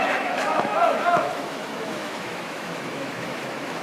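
Voices shouting in a reverberant indoor swimming hall during the first second and a half, over a steady wash of splashing from water polo players swimming.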